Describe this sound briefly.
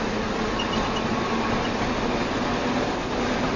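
Small amusement-park ride train running along its track: a steady rumble of wheels on rail.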